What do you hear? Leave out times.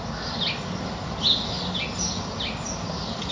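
Wild birds calling over a steady low background hum.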